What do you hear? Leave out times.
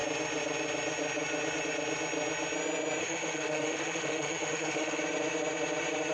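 The brushless motors and 10-inch propellers of a QAV-R 2 XL FPV quadcopter in flight, heard from on board as a steady whirring buzz.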